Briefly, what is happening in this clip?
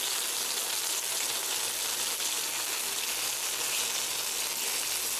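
Pork chop sizzling steadily in hot oil in a nonstick frying pan as its edge is seared, held upright with tongs.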